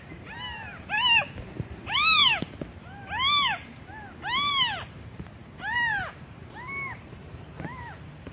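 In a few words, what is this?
kitten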